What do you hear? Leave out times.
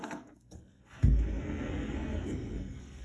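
A few clicks as a sliding glass door and its screen door are unlatched and handled.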